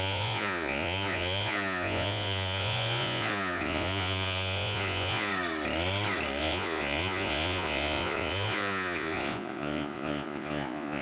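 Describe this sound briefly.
Chainsaw cutting into a felled palm trunk, its engine pitch rising and dipping over and over as the chain bites and frees.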